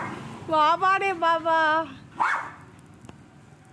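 Small German Spitz dog barking and whining: a short bark at the start, a longer wavering whine broken into several pieces, then another short bark.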